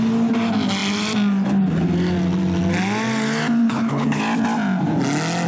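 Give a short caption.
Several demolition derby car engines revving hard together, their pitch rising and falling over and over as the cars accelerate, turn and back up.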